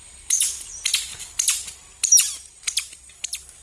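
A series of short, high-pitched falling chirps, about seven in quick succession, beginning about half a second in.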